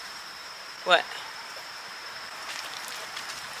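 A steady, high-pitched insect trill running without a break, with a woman's single spoken "What?" about a second in.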